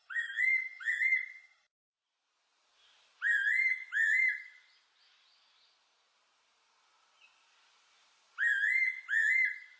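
Fairy pitta calling: three two-note whistled phrases a few seconds apart, each note rising then falling.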